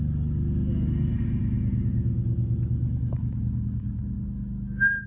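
A steady low mechanical hum with a slight regular pulse. About four and a half seconds in come two short, high whistle-like tones.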